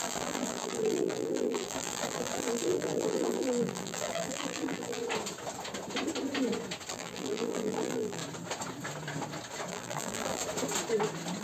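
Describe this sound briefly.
Many stawak pigeons cooing at once in a small loft, an overlapping, continuous low warble, with a few brief bursts of wing flapping.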